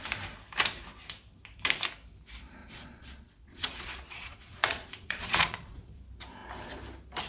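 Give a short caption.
A4 paper rustling and crinkling as it is folded and creased by hand along a ruler's edge.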